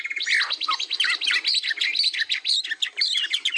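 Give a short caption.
Several songbirds chirping and singing at once in a dense, continuous chorus of overlapping quick warbles and chirps.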